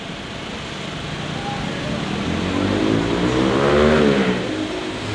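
A motor vehicle drives past, its engine note rising in pitch and loudness to a peak about three and a half seconds in and then falling away, with another engine coming up near the end.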